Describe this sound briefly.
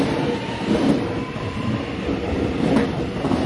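X'Trapolis 100 electric suburban train accelerating away from the station: its traction motors whine, rising in pitch, while the wheels knock over rail joints. The sound fades as the train draws away.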